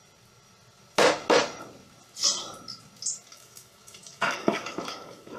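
A spoon knocks sharply twice on kitchenware, each knock ringing briefly. Short high hisses follow, then a run of lighter clicks and scrapes.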